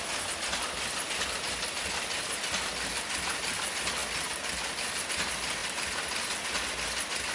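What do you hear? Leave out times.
Power looms weaving river grass (korai) sleeping mats, running with a steady, dense mechanical clatter of rapid clicks and knocks.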